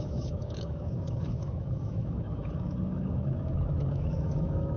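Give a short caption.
Car driving on a rough country road, heard from inside the cabin: a steady low rumble of engine and tyres, with a few faint clicks and rattles.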